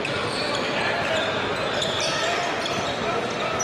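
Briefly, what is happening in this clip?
Basketball game sounds in a gym: a ball bouncing on a hardwood court amid a steady murmur of crowd voices, echoing in the large hall.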